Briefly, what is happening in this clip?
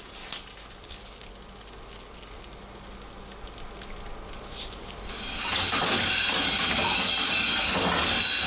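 Steel axe head being ground on a treadle-driven wet grindstone: a scraping hiss with many small clinks.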